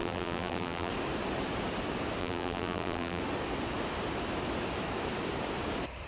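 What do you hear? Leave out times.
River rapids in a rocky gorge.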